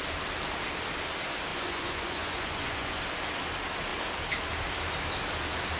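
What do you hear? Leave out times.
Steady rain falling on tree leaves: an even hiss with no let-up, with faint short high chirps now and then.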